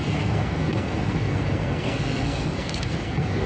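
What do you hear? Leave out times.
Steady hum of road traffic.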